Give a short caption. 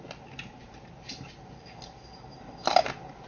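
Close-up crunchy chewing and biting of firm green mango slices.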